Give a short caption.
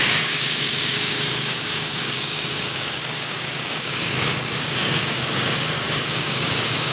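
Steady hiss of a KM Crackjet II air lance blowing a jet into an asphalt crack as it is worked along the crack.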